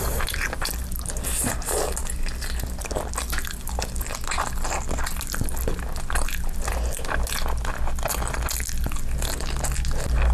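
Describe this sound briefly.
A person biting and chewing curried meat pulled off the bone, with many short, sharp mouth clicks and smacks as she eats.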